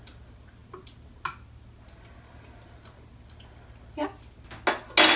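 A person tasting soup off a spoon: faint mouth clicks and lip smacks, then near the end a short hum followed by two loud breathy bursts.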